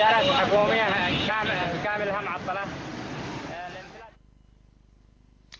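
A man talking in Arabic over street and traffic noise, all fading out about three and a half seconds in.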